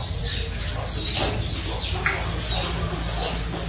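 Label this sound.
bird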